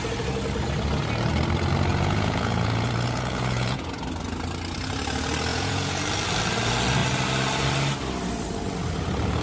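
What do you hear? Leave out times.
Diesel engines of two farm tractors, a John Deere 5050 D and a Farmtrac 65, working hard under load in a tractor tug-of-war. They are revved up and let down several times.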